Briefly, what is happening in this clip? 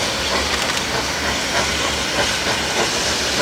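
Steam locomotive 3237, a C32-class 4-6-0, hauling a passenger train past, with steam hissing and the train's sound growing louder as it comes closer.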